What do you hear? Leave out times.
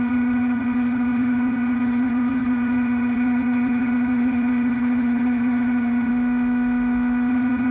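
Bixler v1.1 RC plane's electric pusher motor and propeller running at a steady cruise throttle in flight: a constant hum with higher overtones, unchanging in pitch, over a low wind rumble.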